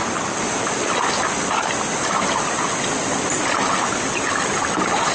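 Kayak paddle blades dipping into calm river water, with soft splashes and drips every second or so, the loudest near the end, over a steady high drone of insects.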